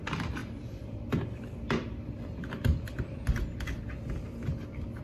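Small Phillips screwdriver backing screws out of a laptop's plastic bottom case: an irregular run of small clicks and ticks.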